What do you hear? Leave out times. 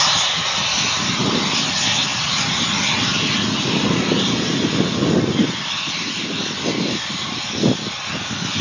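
Norfolk and Western J-class steam locomotive passing close by with a rumble and a run of sharp clicks from wheels crossing rail joints.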